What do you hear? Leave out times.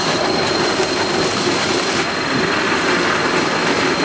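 Electric mixer-grinder running with a jar of apple juice blending: a steady motor hum and whir with a thin high whine.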